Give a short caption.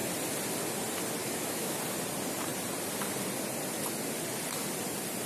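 Steady rushing of flowing water, like a mountain stream or waterfall, with a few faint clicks.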